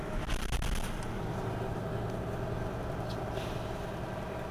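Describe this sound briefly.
Mercedes-Benz Citaro city bus engine idling steadily while the bus stands at a stop, with a few brief louder swells of noise along the way.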